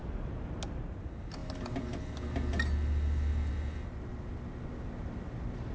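A wall switch clicks about a second in. A run of ticks follows, and a low hum swells and then settles: overhead lights flickering on.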